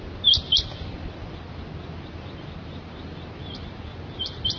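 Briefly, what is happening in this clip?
Quail (batair) calling.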